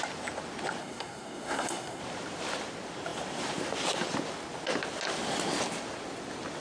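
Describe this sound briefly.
Light clicks and taps of small machined metal parts being handled and set against one another, scattered through.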